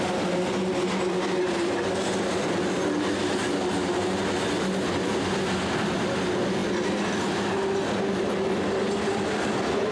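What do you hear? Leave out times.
Loaded open hopper cars of a CSX rock train rolling past: a steady loud rumble and clatter of steel wheels on rail.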